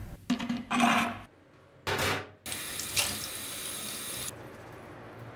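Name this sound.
water tap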